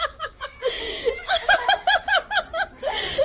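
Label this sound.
child laughing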